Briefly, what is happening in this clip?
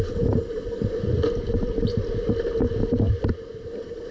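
Underwater sound of a swimming pool heard through a submerged camera: a steady hum over a low water rumble, broken by irregular dull thumps and knocks as finned swimmers kick and grapple.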